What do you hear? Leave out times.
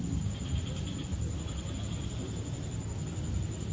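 Insects calling in swamp vegetation: a steady high-pitched whine.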